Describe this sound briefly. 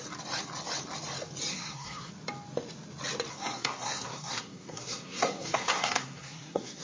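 Metal spoon stirring and scraping gram flour roasting in oil in a steel pan, with repeated irregular scrapes and clinks against the pan.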